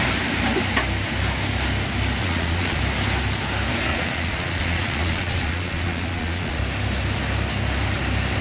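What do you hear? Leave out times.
Surya paddy thresher running steadily under load: a low engine hum beneath a continuous rushing rattle of paddy and straw going through the machine, with scattered sharp clicks.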